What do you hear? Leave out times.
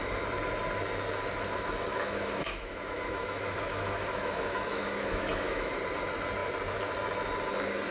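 Electric hand mixer running steadily, its beaters whirring through a thick batter in a stainless steel bowl.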